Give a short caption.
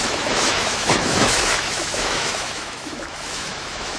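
A minivan crashing into a pond.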